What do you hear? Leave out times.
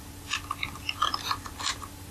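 Computer keyboard being typed on.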